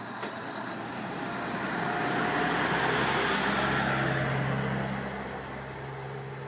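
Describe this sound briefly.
JR KiHa 110 diesel railcar departing a station: the diesel engine idles.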